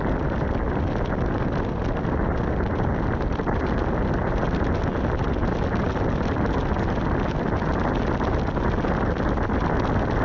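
Steady wind noise buffeting the microphone, with the rumble of a moving vehicle underneath; loud and even throughout.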